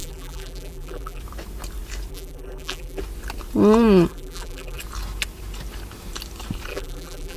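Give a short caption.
Close-up chewing and biting of a fried, batter-coated cheese corn dog, with scattered crunches of the crust.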